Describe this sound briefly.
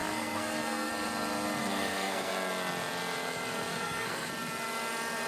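Radio-controlled scale Bell helicopter model in flight, its motor and rotor making a steady drone of several tones.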